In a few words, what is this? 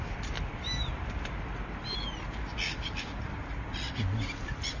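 bird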